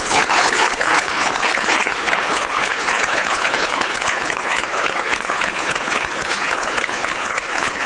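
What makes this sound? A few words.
applause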